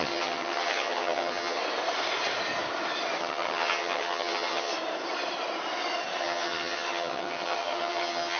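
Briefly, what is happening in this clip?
Steel wheels of a passing trailer-on-flatcar intermodal freight train rolling on the rails, giving a steady, continuous rolling noise as the trailer-loaded flatcars go by.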